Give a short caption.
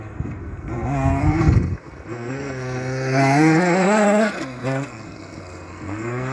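Radio-controlled Hormann HT3 buggy's small two-stroke petrol engine revving up and easing off again and again as it drives. Its buzz climbs and falls in pitch.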